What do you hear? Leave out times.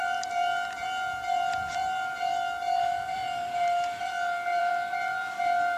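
Japanese level-crossing warning bell ringing in an even, repeating two-tone pulse.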